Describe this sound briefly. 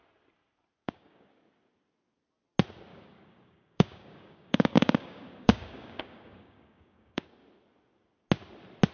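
Daytime fireworks shells bursting in sharp, loud bangs at irregular intervals, each trailing off in an echo.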